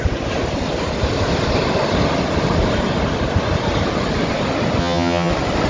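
Surf breaking on a sandy beach, a steady rush, with wind buffeting the microphone as an uneven low rumble.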